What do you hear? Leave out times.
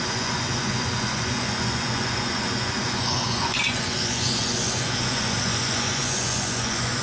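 Steady background hiss over a low hum.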